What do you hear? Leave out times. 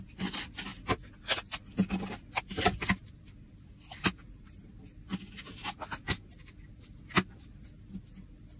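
Pieces of paper plate being handled and pressed down onto card by hand: faint scattered taps and clicks with short bursts of paper rustling.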